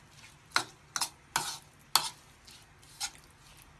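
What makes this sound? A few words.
spoon in bowl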